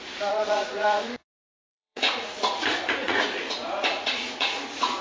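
Steel ladle scraping and clinking against a metal wok while stirring fish curry, a quick irregular run of sharp clinks and scrapes. The sound cuts out completely for under a second before the clinking starts.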